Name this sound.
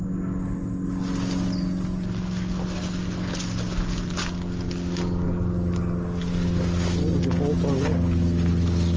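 machine hum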